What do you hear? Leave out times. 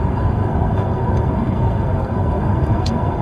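Steady low rumble of a car idling, heard from inside the cabin.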